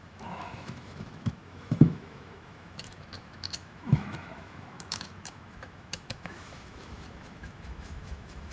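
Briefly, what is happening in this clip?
Scattered small clicks and taps of a screwdriver and metal screws on the burr housing of a hand coffee grinder as the four burr-carrier screws are loosened.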